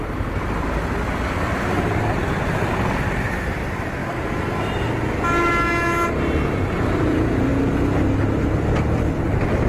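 Riding a motorcycle through traffic: steady wind and road noise with vehicle engines around, and a vehicle horn honks once for about a second a little past halfway.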